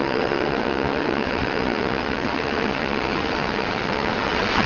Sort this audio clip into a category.
Sound effects > Vehicles